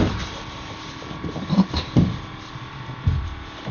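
A handful of dull thumps and knocks against the lifeboat's hollow hull as a person in a wetsuit climbs out through a side window, over a faint steady hum.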